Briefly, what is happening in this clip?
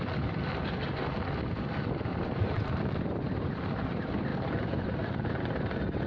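A steady, loud mechanical drone with hiss.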